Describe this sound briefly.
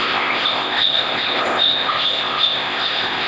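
Several hand files and hacksaws scraping on metal clamped in bench vices at once, making a steady rasping with a faint metallic squeal.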